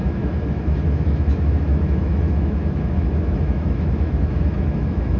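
Airliner cabin noise while taxiing after landing: a steady low rumble of the jet engines and the wheels rolling on the pavement, with a faint steady whine above it.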